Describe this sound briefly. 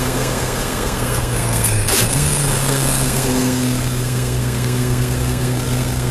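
Toyota Celica All-Trac's turbocharged four-cylinder engine heard from inside the cabin, running at steady high revs on track.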